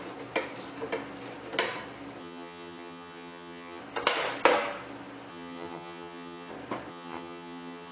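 Hand ratchet and socket on a steel bumper-bracket bolt: irregular metal clicks and clinks. A louder metallic clatter comes about four and a half seconds in.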